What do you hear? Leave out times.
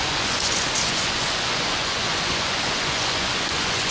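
Steady outdoor background hiss.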